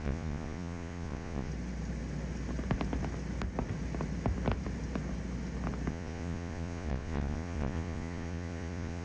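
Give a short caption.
Aerial fireworks shells bursting in a continuous barrage: many irregular sharp bangs and crackles over a steady low rumble.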